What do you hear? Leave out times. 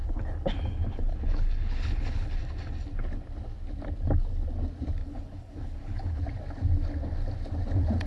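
Wind buffeting the microphone of a camera mounted on a Hobie Tandem Island sailing trimaran, over the rush and splash of water along the hull and outrigger amas while it sails.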